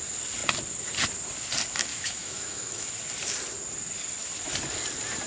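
Steady high-pitched insect drone, with scattered rustles and soft footfalls in leaves and undergrowth.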